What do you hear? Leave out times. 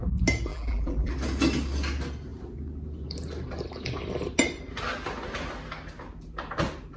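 Cutlery clinking and scraping against a plate in irregular taps through a meal, with a few louder clinks.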